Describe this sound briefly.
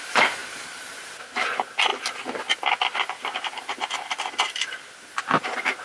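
Handling noise of an RC truggy's foam-filled rubber tire and plastic wheel being squeezed and turned in the hands: irregular rubbing, scratching and light clicks.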